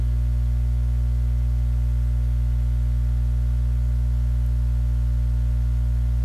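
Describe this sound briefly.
Steady low electrical hum with a stack of evenly spaced overtones, unchanging throughout: mains hum picked up by the recording chain.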